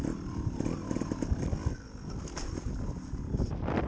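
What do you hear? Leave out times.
Gas Gas TXT Racing two-stroke trials motorcycle engine running throughout, revving up and down as the bike climbs over rocks.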